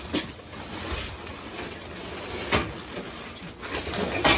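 Plastic-wrapped box spring being lifted and shifted upright against a wall: the plastic crinkles and scrapes, with several knocks and bumps of the wooden frame, the loudest near the end.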